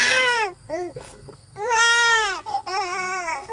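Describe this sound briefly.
Infant crying in four long wailing cries, each rising and falling in pitch, with short breathy whimpers in the gaps between.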